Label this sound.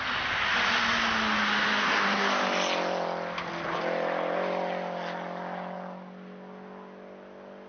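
rally car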